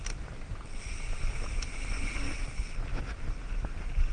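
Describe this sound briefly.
Mountain bike rolling over a dirt singletrack trail, picked up by a handlebar-mounted camera: a steady low rumble of tyres and wind.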